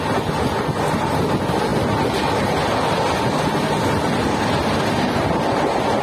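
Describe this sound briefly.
Loud, steady rush of wind buffeting the microphone, mixed with wheel and rail rumble, at the open door of an LHB passenger coach running at speed.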